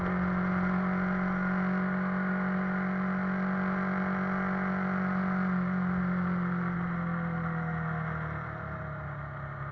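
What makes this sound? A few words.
motorcycle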